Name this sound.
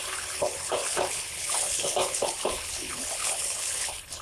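water tap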